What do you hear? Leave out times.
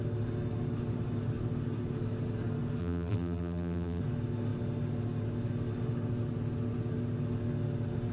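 John Deere 5830 self-propelled forage harvester running steadily while chopping corn for silage: a loud, even drone with several steady tones.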